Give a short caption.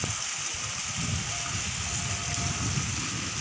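Fountain spouts splashing water steadily into a swimming pool, a continuous hiss.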